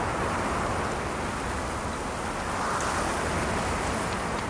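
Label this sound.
wind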